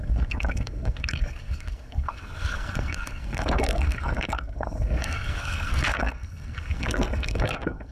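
Water splashing and gurgling over a camera mounted on a windsurf board as it dips under the surface and comes back out, in irregular bursts, over a steady low rumble of wind on the microphone.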